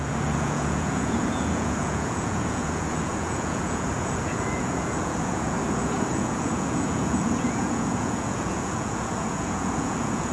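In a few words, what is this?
insects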